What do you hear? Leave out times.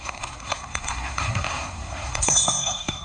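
A sheet of origami paper being handled and folded, with soft rustling and scattered small crinkles and clicks as the creases are pressed.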